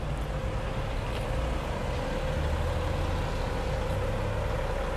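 Semi truck's diesel engine idling steadily: a low rumble with a steady whine above it.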